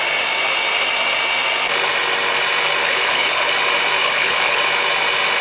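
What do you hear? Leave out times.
Handheld electric drill with a twist bit drilling into a strip of bone.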